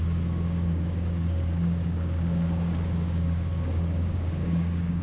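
Yamaha 60 hp outboard motor running steadily under way, a constant low drone with the rush of the boat's wake underneath.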